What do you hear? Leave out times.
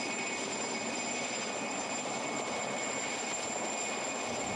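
Helicopter running close by: a steady high turbine whine over the rushing noise of rotor and downwash.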